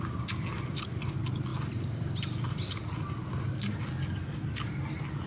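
Close-up eating sounds: a person chewing with mouth noises and sharp clicky crunches every half second to second, over a steady high whine in the background.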